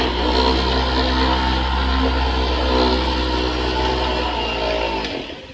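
Jeanie Rub electric massager running steadily with a low hum while pressed against the back muscles, switching off about four and a half seconds in.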